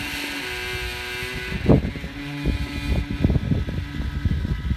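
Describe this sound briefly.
Yaesu G-5500 azimuth-elevation antenna rotator running, its geared motor drive grinding: a fault that shows after only 12 days of use.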